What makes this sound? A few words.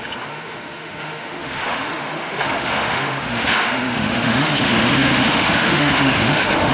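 rally car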